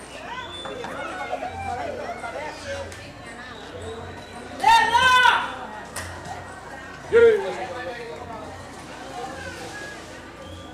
Santiago de Cuba, walking down calle Gallo